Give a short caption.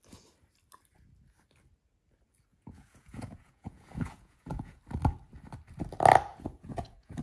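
A dog chewing a lamb bone.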